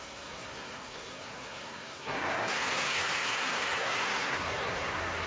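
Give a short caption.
Hailstorm.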